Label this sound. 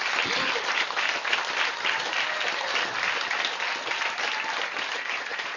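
audience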